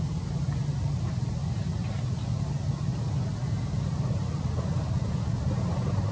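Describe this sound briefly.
Steady low rumble throughout, with no clear animal calls.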